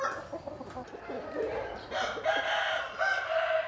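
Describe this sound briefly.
Roosters crowing again and again.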